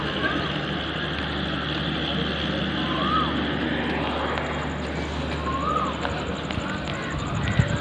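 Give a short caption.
Indian Railways electric locomotive approaching along the platform, a steady low hum and rumble.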